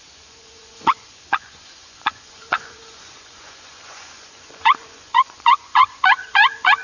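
Turkey calls: four sharp single notes about half a second apart, then, from about five seconds in, a quick, louder run of about ten notes at roughly four a second.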